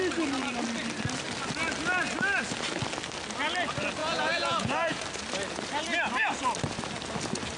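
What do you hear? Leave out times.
Scattered distant shouts and calls of football players and spectators over a steady background hiss, with a few sharp knocks.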